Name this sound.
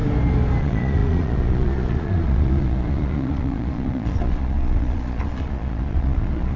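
bus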